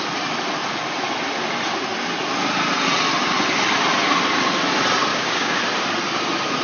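A steady outdoor background drone, like a distant engine, swelling a little about two and a half seconds in, with a faint hum that drifts slightly in pitch.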